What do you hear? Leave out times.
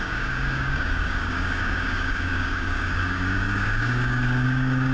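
Steady road and wind noise on a moving microphone.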